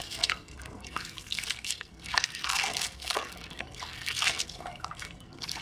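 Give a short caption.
Hands swishing and rinsing leafy greens in a basin of water: irregular splashes and sloshes with short pauses.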